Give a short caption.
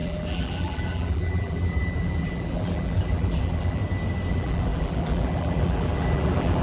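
DC Streetcar tram pulling away along a street, a steady low rumble with a thin high whine from its wheels or motors.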